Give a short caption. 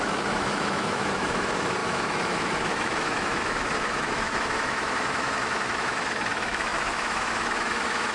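A Cummins ISC inline-six turbo-diesel idling steadily, heard up close in the open engine bay.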